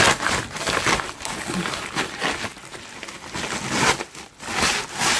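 White plastic wrapping rustling and crinkling in irregular bursts as it is pulled open and an item is worked out of it by hand.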